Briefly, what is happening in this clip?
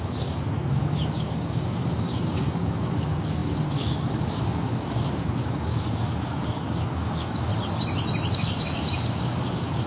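Outdoor ambience: a steady high insect drone, low wind rumble on the microphone, and scattered short bird chirps.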